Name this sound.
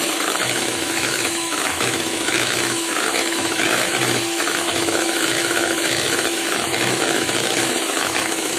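hand mixer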